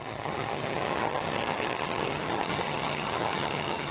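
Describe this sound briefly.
Freight train coming through, led by an electric locomotive with a long string of container wagons.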